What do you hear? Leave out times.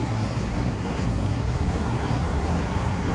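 Street traffic noise: a steady, rumbling hum of cars and motorbikes on a city road.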